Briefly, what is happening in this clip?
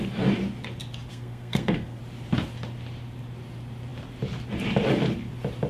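Scattered short knocks, clicks and rubbing from hands working a motorcycle handlebar and pulling wiring through it on a wooden bench, over a steady low hum.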